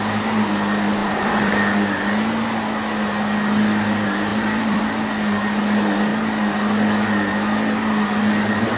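Shark upright vacuum cleaner running steadily on a rug, a constant motor hum with a whine over a rushing hiss, and a few sharp ticks of debris crunching up into it.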